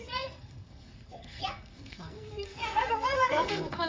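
Children's voices chattering and calling out while playing, louder in the second half.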